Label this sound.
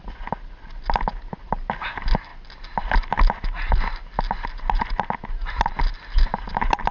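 climbing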